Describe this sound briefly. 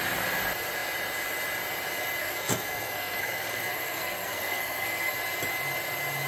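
Electric hand mixer running steadily, its two wire beaters whipping egg whites to stiff peaks in a plate.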